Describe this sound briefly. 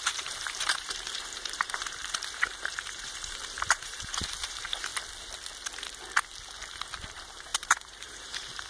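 Goose eggs sizzling as they scramble in a hot cast iron pan over a rocket stove, a steady hiss with frequent sharp pops and crackles.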